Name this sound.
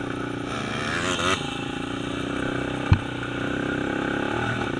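ATV engine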